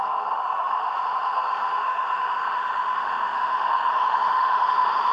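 Bachmann Class 117 DMU model's DCC sound decoder playing the diesel engine sound through two megabass speakers as the train runs. The engine note is steady and grows slightly louder toward the end.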